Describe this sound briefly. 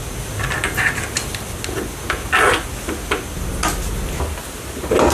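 Scattered clicks and light knocks of parts being handled as plastic washers and a silicon carbide grinding wheel are fitted onto a steel grinder shaft.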